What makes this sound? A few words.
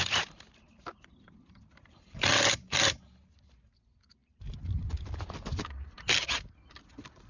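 impact wrench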